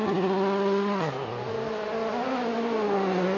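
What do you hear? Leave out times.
2015 World Rally Cars, with 1.6-litre turbocharged four-cylinder engines, passing flat out on gravel stages one after another. Each engine revs hard, its pitch climbing and dropping again and again with the gear changes.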